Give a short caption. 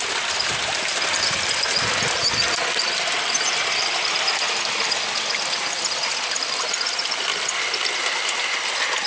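A 7mm-scale model train running along outdoor garden track: a steady rolling rumble of wheels on rail.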